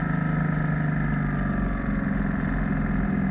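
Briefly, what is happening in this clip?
BMW R1200 boxer-twin motorcycle engine running under way, its pitch slowly rising and falling several times as the rider opens and eases the throttle, over a steady low rumble.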